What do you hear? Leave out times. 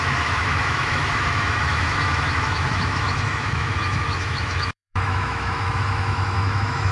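Diesel engines of Shantui DH17C2 crawler bulldozers running under load as they push dirt, a steady heavy rumble.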